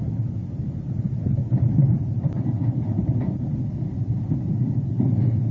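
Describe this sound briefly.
Narrow-gauge rail-recovery train moving slowly away: a steady low rumble from the wagons and the rail-ripping sled, with a few faint knocks.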